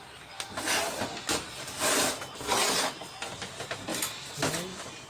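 Handling noises around an electric stand fan on a wooden workbench as it is readied for a test run: a sharp mechanical click about a second in, a few short rustling hisses, and a smaller click near the end.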